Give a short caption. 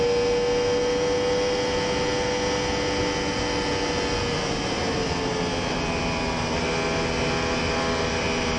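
Yamaha R1's crossplane inline-four engine under throttle in fifth gear at very high speed, over steady wind rush.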